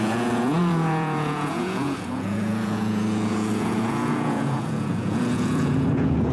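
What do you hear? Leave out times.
Several bilcross race cars' engines revving hard and easing off as they race, their pitch climbing and dropping again and again through gear changes.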